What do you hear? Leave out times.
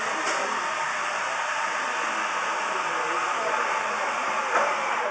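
A loud steady hiss with a faint tone that slowly falls in pitch.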